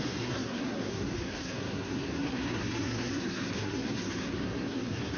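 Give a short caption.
Double-stack intermodal container train's well cars rolling steadily past.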